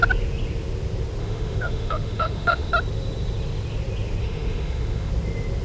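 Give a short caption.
Wild turkey gobbling several times.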